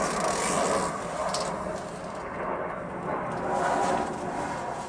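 Paper towel rubbing around the inside of a motorcycle front brake master cylinder's metal reservoir bowl, over a steady noisy background.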